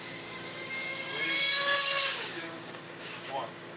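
A passing engine, swelling to a peak about two seconds in and then fading away, with a steady whine over a rushing hiss.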